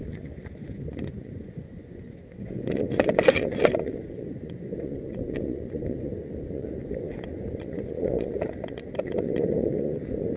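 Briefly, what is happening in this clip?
Mountain bike rolling fast down a rough dirt singletrack: tyres on dirt and dry leaves, and the bike rattling and clattering over bumps, under a low rumble of wind on the microphone.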